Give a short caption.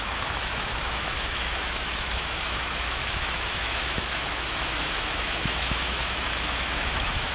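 Heavy rain mixed with hail pouring down onto a wet road: a steady dense hiss with scattered sharp ticks of hailstones landing, and a low steady rumble underneath.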